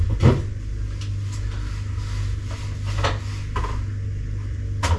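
Groceries and bottles being moved about in an open refrigerator: a few scattered knocks and clunks as items are set on the shelves, with a cluster near the end, over a steady low hum.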